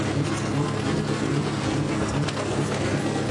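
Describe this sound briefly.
Bulldozer's diesel engine running steadily at about half throttle, with a regular low throb, as it is put into first gear.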